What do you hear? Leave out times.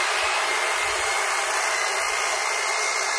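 Titan long-reach hedge trimmer running.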